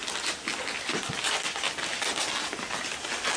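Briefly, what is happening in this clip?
Eleven-day-old miniature Australian Shepherd puppies nursing, with small squeaks, grunts and wet suckling clicks, and light rustling on the whelping pad.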